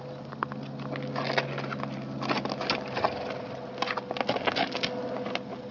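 Irregular clicks and crunches of gravel under shifting hooves and boots while a horse's foreleg is held up and its hoof handled, over a steady low hum.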